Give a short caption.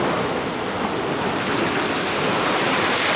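Ocean surf breaking and washing up the beach.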